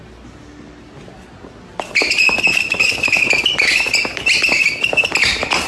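Rapid clicks and knocks of a dog scrambling after a ball on a concrete floor, starting about one and a half seconds in, over a high steady whine.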